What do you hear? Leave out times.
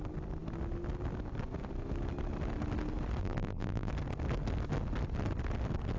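Car engine heard from a camera mounted on its hood.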